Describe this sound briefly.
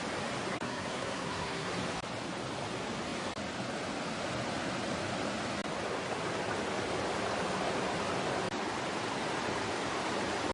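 Fast-running stream water rushing steadily over rocks, a loud even rush with a few small jumps in level.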